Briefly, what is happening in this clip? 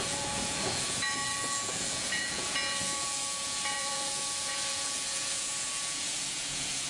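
Sierra Railway No. 3, a 4-6-0 steam locomotive, standing and hissing steam, with a steady whistling edge to the hiss.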